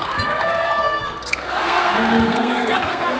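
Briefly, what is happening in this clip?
Basketball being dribbled on a hardwood gym court during play, the ball's repeated bounces mixed with players' and spectators' voices.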